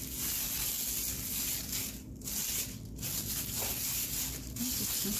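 Thin plastic grocery-bag strip rustling and crinkling as it is pulled through the hands and wound into a ball, with a few brief pauses in the middle.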